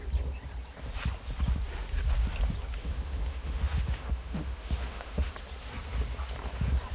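Low rumble on the microphone of a handheld camera being carried and moved, with irregular soft knocks and clicks from handling.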